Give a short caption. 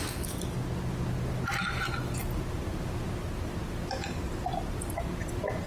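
Scattered light clicks and metallic clinks of hand-held parts and tools as the center idler pulley is taken off and the timing belt removed from a Yamaha 4.2-litre V6 SHO outboard powerhead.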